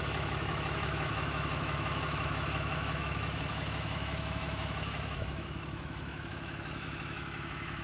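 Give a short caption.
A 2013 Ram 4500's 6.7-litre Cummins diesel idling steadily.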